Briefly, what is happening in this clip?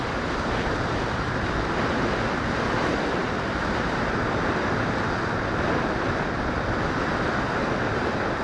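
Steady rush of airflow buffeting the onboard camera of an X-8 radio-controlled plane in flight, with no motor or propeller tone heard.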